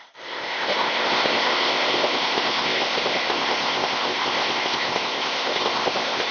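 Axial 1238 120 mm high-speed fan running, blowing air through a wet radiator as a steady rushing noise. It fades in within the first second.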